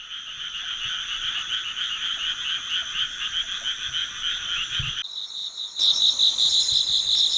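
A dense chorus of small calling animals, a fast pulsing trill. A little after five seconds in it breaks off, and a louder, higher-pitched pulsing chirr takes over.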